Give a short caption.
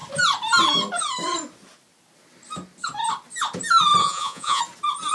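Old English Sheepdog puppies playing together: bursts of short, high-pitched yips and whines.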